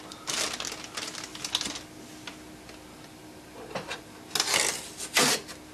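Heavy-duty fiberglass-reinforced packing tape being peeled off the printer's plastic rear cover and handled: scattered clicks and rustles, then two loud crackling rips about four and a half and five and a half seconds in.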